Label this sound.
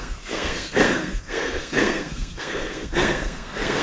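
breathing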